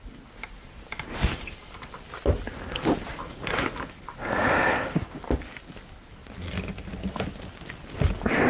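Small bolt cutters and a stainless steel screw being handled and lined up in the jaws: faint rustling and a few sharp metal clicks, the loudest about two seconds in.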